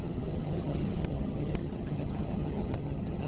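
Airbus A320-214 cabin while taxiing: steady low rumble of the CFM56-5B engines at taxi power and the wheels rolling on the pavement, with light ticks about one or two a second.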